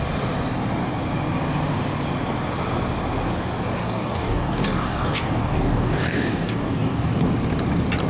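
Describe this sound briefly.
Steady low rumble of road traffic.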